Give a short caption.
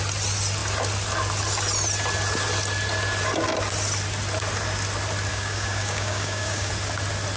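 Steady patter of rain and drips in a wet forest over a steady low hum.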